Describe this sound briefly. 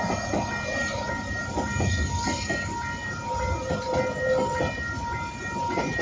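Freight train wagons rolling through a level crossing, wheels clicking and knocking over the rail joints with a low rumble, while the crossing's Western Cullen Hayes bells ring steadily.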